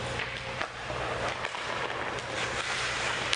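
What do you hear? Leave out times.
Hockey skate blades scraping and carving on ice, with repeated sharp clacks of pucks being shot and striking sticks and goalie pads, over a steady low hum.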